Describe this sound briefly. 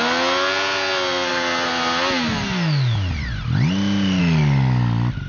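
2014 Triumph Street Triple R's 675 cc inline-three engine revving.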